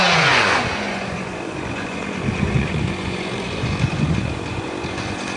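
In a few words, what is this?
chainsaw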